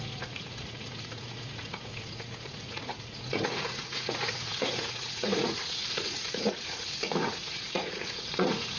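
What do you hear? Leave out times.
Meat sizzling in oil in a large aluminium wok.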